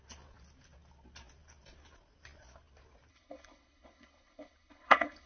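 Close-miked eating sounds of people eating biryani by hand: scattered soft wet clicks of chewing and lip-smacking. A loud sharp smack comes a little past four and a half seconds in, then a short pitched sound.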